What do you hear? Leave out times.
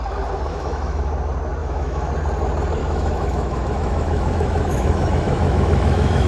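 Class 37 diesel locomotives working hard under power, their English Electric V12 engines building to a heavy rumble as they approach and pass.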